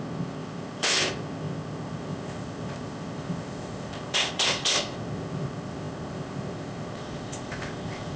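Stainless-steel sheet parts knocking together as they are fitted by hand: one sharp knock about a second in, then three quick clacks about four and a half seconds in, over a steady low hum.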